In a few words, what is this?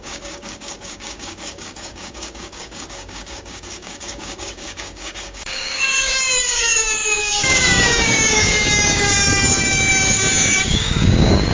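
file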